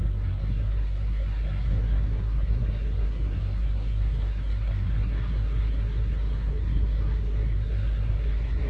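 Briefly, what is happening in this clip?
Nissan King Cab pickup's 2.5-litre diesel engine pulling steadily at a cruise, a low drone mixed with tyre noise from the dirt road.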